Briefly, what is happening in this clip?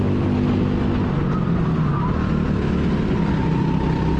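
Go-kart engine running steadily, with a thin whine that wavers slightly in pitch.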